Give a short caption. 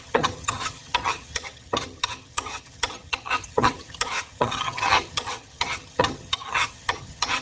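Coconut curds (latik) frying in bubbling coconut oil in a metal pan, with a steady sizzle.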